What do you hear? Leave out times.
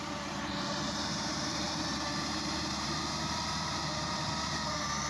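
Massey Ferguson 385 tractor's four-cylinder Perkins diesel engine running steadily under load, driving a 54-blade rotavator through the soil, with a steady whine over the engine note.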